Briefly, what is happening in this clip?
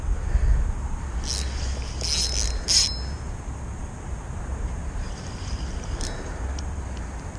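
Spinning reel clicking in short bursts while a hooked fish pulls against the line, in two spells.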